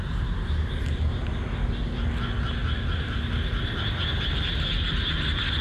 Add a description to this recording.
in the night, fro concert in he rice fields - in the distance an ambulance passing by - cars on the street, international city scapes - topographic field recording